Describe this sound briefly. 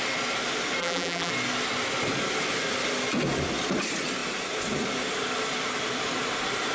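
Stamping press running steadily with a progressive deep-drawing die fitted, with a few short knocks as it works.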